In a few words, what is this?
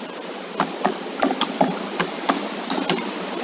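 keyboard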